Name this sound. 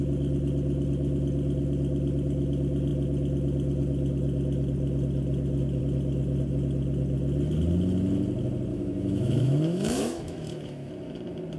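car exhaust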